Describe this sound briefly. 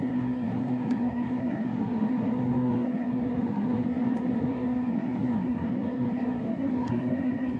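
Steady drone of a 543 hp John Deere S790 combine running while harvesting corn, heard from inside its cab: a constant machine hum with one strong steady tone over a rumble.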